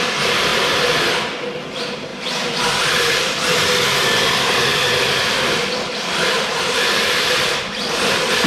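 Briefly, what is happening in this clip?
Electric radio-controlled drift car on an MST chassis, its motor whining and its hard drift tyres hissing as it slides across a tiled floor. The sound drops out briefly several times between bursts of driving.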